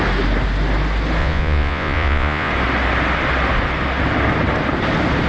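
Distant Taipei 101 New Year's fireworks, the barrage heard as a steady low rumble with crackle, the separate bursts running together.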